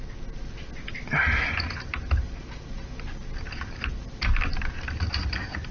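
Keystrokes on a GammaKay LK67 mechanical keyboard fitted with Feker Panda tactile switches, its silicone case dampening still in place. There are a few separate key presses, the loudest about 1.5 s and 4.3 s in.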